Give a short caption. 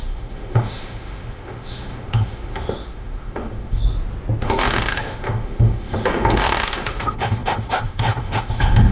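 Screwdriver and small steel parts being worked on a rusty airgun.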